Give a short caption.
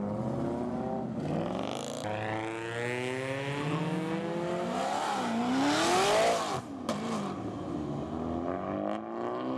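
Several cars accelerating hard away one after another, their exhausts revving up and dropping back as they shift.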